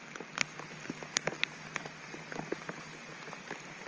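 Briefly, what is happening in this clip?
Steady rain falling on a lake, with many separate drops ticking sharply and irregularly close by.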